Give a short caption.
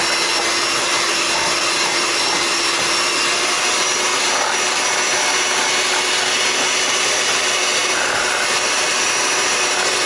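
Electric hand mixer running steadily at one speed, its beaters whipping instant coffee, sugar and hot water in a bowl.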